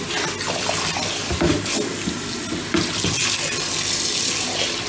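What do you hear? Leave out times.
Kitchen mixer tap running into a sink.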